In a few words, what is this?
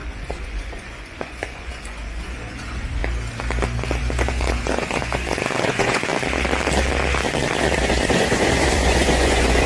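rain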